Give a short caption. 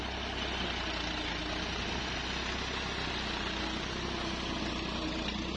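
Farm tractor's diesel engine running steadily as it pulls a spring-tine cultivator through the field.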